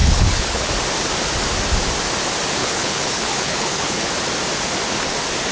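Steady rushing of a rocky stream and falls, an even unbroken hiss of water, with a brief low rumble at the very start.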